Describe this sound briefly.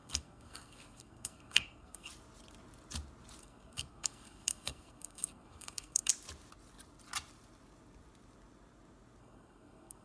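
Clear glitter slime being pressed flat and stretched by hand, giving irregular sharp clicks and pops.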